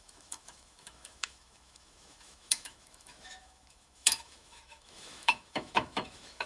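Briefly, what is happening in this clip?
Scattered, irregular metallic clicks and clinks of hand tools and steel brake parts being handled during a brake job.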